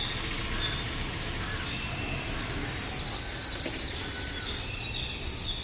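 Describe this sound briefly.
Outdoor ambience: many birds chirping and calling over a steady low rumble.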